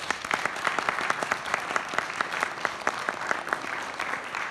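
Audience applauding, starting suddenly, with one person's sharp claps close by standing out at about four a second.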